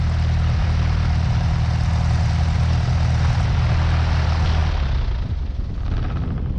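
A light airplane's piston engine idling with its propeller turning, a steady low drone. About four and a half seconds in it is shut down and winds down to a stop.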